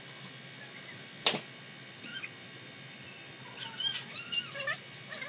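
A single sharp knock about a second in, then a quick run of short, pitch-bending animal calls for about a second near the end, over the steady background hum of a workshop.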